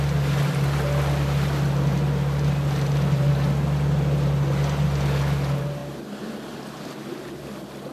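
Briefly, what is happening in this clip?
Motorboat engine running with a steady low hum over the rush of water and wind.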